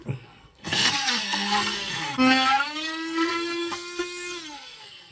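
A small power tool's motor runs with a steady hum. Its pitch shifts and then holds for about two seconds before the sound fades out near the end.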